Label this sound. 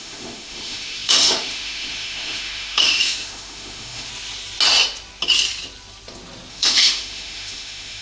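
stirring spoon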